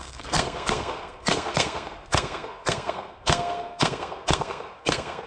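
A pistol fired in a string of about ten shots, roughly two a second, the first ones in quick pairs. A steel target plate rings briefly after a couple of the hits.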